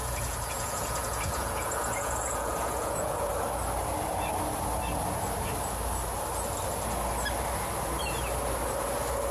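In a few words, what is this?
chickadee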